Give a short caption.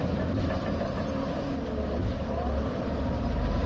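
Heavy diesel engines of a Shacman dump truck and a Shantui DH17 C2 bulldozer running steadily.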